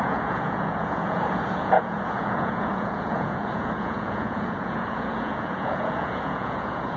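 Steady rushing noise of rough sea surf and wind, with one brief knock about one and a half seconds in.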